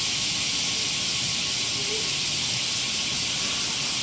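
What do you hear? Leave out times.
Steady high-pitched hiss.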